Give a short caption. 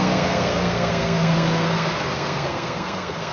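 Nissan Safari 4WD's engine revving hard, its pitch rising and falling, as it claws up a flooded, muddy bog track with its wheels churning through mud and water.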